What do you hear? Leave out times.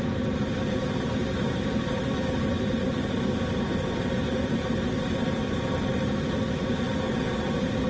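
Leaf-blower-fed waste-oil foundry burner running steadily.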